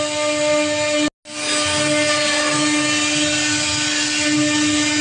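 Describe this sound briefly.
CNC router spindle running with a steady whine as its bit carves a teak door panel, over the noise of the cut.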